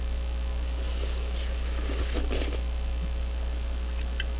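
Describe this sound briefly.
A person eating jjajangmyeon noodles.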